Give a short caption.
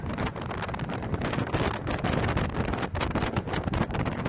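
Wind buffeting the microphone on a moving boat, with a dense low rumble underneath.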